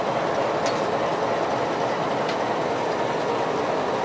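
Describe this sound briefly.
Steady running noise of a YDM4 metre-gauge diesel locomotive heard from inside its cab.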